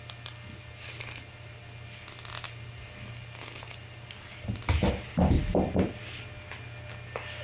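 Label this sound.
thumps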